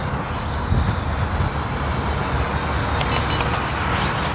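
WLtoys Q222 toy quadcopter flying, its gear-driven motors and propellers giving a faint, steady high whine over a low, steady outdoor rumble. A few short high chirps sound just past the middle.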